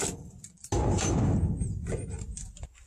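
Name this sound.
chisel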